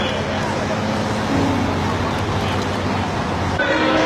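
Steady city street noise: traffic with indistinct voices in the background.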